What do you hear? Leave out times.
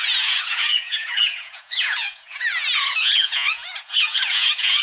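A dense chorus of many animals calling at once: overlapping chattering calls, rapid rattles and short rising and falling notes, loud and nearly continuous with a few brief lulls. No low sounds are heard.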